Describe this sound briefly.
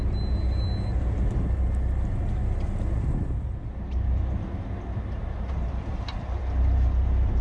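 Low rumbling noise of a small fishing boat at sea, rising and falling in strength.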